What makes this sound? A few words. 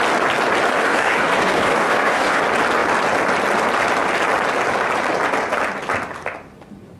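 applause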